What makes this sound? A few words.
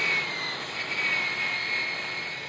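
power tool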